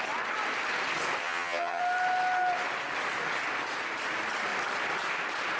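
Audience applauding steadily at a curtain call. About one and a half seconds in, one held note stands out above the clapping for about a second.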